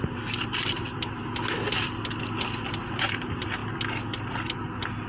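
Light clicking and rustling of things being handled and set down inside a car, with a few sharper clicks, over a steady low hum.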